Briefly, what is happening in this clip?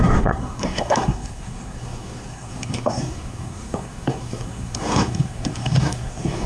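Handling noise of hard plastic gear being shifted and knocked about.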